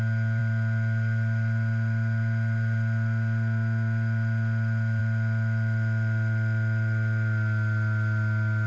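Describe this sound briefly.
HobbyZone Super Cub RC plane's electric motor and propeller running in flight, close to an onboard camera.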